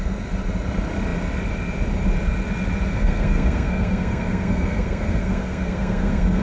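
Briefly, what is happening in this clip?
Motorcycle engine running steadily as the bike rides along, heard from a camera mounted on the bike, with a low rumble of wind and road noise underneath.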